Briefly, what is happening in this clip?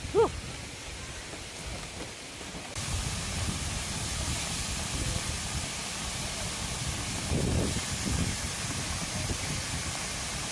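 Waterfall pouring onto rocks.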